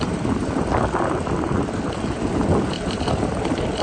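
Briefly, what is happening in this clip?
Folding bicycle rolling steadily over asphalt: tyre and riding noise with wind on the microphone, and a few light clicks.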